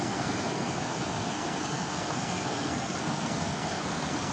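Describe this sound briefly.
Waterfall and river rapids rushing with a steady, loud roar of water.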